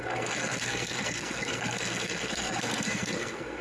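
Frufruzeira ruffling sewing machine stitching a ruffled helanca strip onto a rug base, its needle running in a fast, even rhythm. It picks up a moment in and stops near the end.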